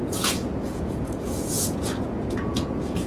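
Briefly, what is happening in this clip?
Scattered clicks and light taps of a sheet-metal access panel being handled and fitted against the back of a refrigerator.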